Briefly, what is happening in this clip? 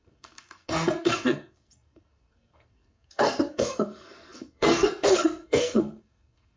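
A woman coughing hard in repeated fits of two to five coughs each, with short quiet gaps between the fits.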